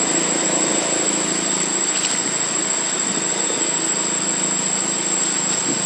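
Steady, high-pitched drone of insects with a low hum underneath.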